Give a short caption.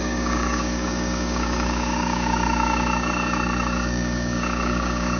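De'Longhi Stilosa espresso machine's vibratory pump running with a steady hum while it pulls an espresso shot through the portafilter.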